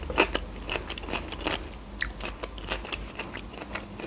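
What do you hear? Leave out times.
A person chewing a mouthful of stuffed bell pepper, with irregular short clicks and smacks of the mouth throughout.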